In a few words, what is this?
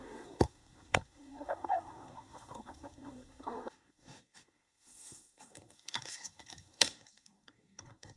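chicken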